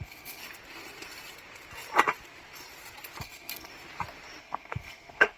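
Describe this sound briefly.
Scattered knocks and clatter of firewood sticks and an aluminium cooking pot being handled at a small wood fire.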